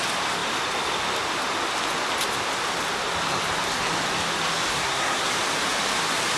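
Steady, even outdoor background hiss, with no puppy whining or barking standing out.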